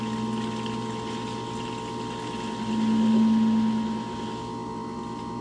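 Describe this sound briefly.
Reverse-cycle marine air conditioner running on cooling with its raw-water pump drawing antifreeze up a hose from a jug to winterize the system.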